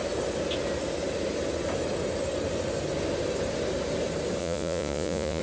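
Band sawmill running steadily as its blade saws lengthwise through a log, a constant even machine noise.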